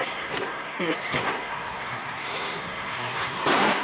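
Boot floor cover being handled by its strap: a few sharp clicks and knocks in the first second and a half, then a short, loud rush of noise near the end.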